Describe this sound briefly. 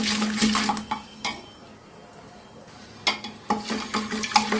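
Wooden dal masher (ghotni) churning cooked lentils in a metal pressure cooker pot.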